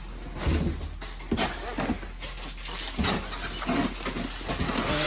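A large cardboard box being shifted and handled: a series of thumps and knocks of cardboard, with a hissy rustle of cardboard and packing near the end.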